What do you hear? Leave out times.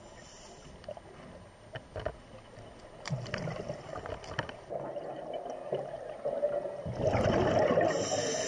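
Scuba diver breathing underwater through a regulator: hissing inhalations through the demand valve and gurgling bursts of exhaled bubbles, several breaths in all.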